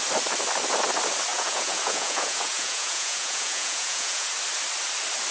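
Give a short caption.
Yudaki waterfall's upper cascade: white water rushing steadily over a rock lip, an even, unbroken rush of water. A couple of brief louder moments rise above it.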